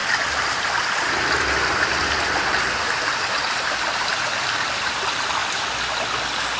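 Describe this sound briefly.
Steady rushing forest ambience with no distinct events.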